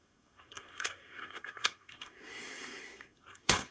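Plastic toy train engines clicking and clattering against each other and the track as they are pushed by hand, with a short sliding scrape in the middle and a sharp knock near the end as one engine is shoved over.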